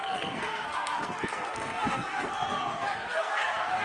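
Several voices calling and shouting indistinctly across an outdoor football pitch during play, over open-air background noise.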